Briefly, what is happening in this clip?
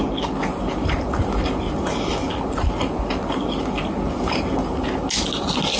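A man chewing and biting mouthfuls of oil rice and salad vegetables close to the microphone, with sharp clicks of the spoon and fork on the plate now and then.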